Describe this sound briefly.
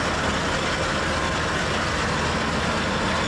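A tractor's diesel engine running steadily at a constant speed, a continuous mechanical drone.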